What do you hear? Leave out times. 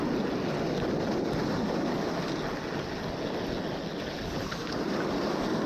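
Wind buffeting the microphone over waves washing on the beach, a steady rushing noise.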